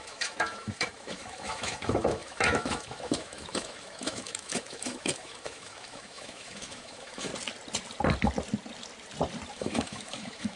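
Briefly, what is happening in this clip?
Water trickling steadily.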